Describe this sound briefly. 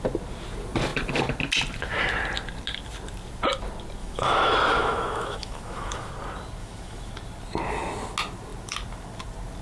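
Clear plastic aligner trays being pushed onto the upper teeth by hand: several sharp clicks and snaps of the plastic against the teeth.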